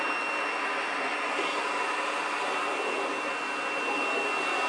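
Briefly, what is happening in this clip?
Canister vacuum cleaner running steadily with a constant high whine over its rushing air noise, its floor brush being pushed over a shag rug.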